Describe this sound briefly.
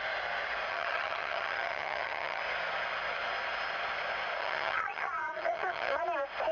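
Static hiss from the speaker of a Ranger RCI-69FFC4 10-meter radio on receive.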